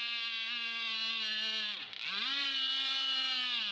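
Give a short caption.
Modified 30cc Zenoah two-stroke petrol engine with a tuned pipe, driving an RC rigger boat at speed. Its high-pitched note drops and climbs back several times as the throttle is eased off and opened up again.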